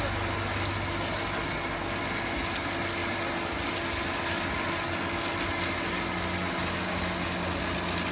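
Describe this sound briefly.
Electric air blower feeding a charcoal blacksmith's forge, running steadily with a constant motor hum over the rush of air through the fire.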